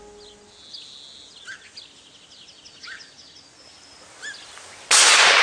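A single loud hunting-rifle shot about four and a half seconds in, dying away over about a second. Before it, faint bird chirps.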